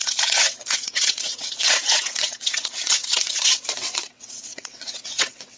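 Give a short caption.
Foil Pokémon booster pack wrapper being torn open and crinkled by hand.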